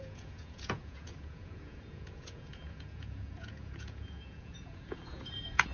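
Hands and a small hand tool working potting soil and coconut husk in a plastic pot: faint scraping and ticks, with two sharp clicks against the pot, one about half a second in and a louder one near the end, over a low rumble.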